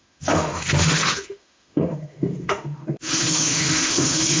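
Canned sliced champignon mushrooms tipped from the tin into a plastic colander in a steel sink, a short noisy burst. From about three seconds in, a kitchen tap runs steadily onto the mushrooms in the colander, rinsing them.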